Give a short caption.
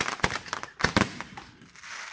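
Aerial fireworks display: a dense barrage of shells bursting in rapid sharp bangs, with crackle in between and a few brief lulls.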